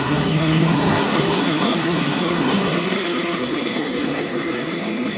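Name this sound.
tractor engine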